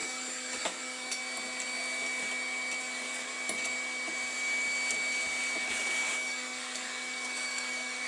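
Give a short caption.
Makita DCL180 18-volt cordless stick vacuum running with a steady, nice and quiet whine as it sucks wood shavings and metal filings off a drill-press table, with scattered ticks of debris rattling up the nozzle.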